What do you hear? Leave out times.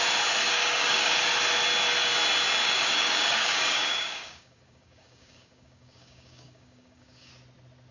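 Revlon One Step Hair Dryer & Volumizer running: a steady rush of air with a high motor whine.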